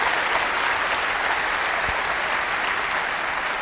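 Large audience applauding steadily, the clapping easing slightly near the end.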